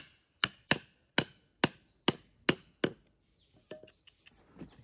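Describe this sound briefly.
Hammer striking the top of a bamboo stake to drive it into the ground.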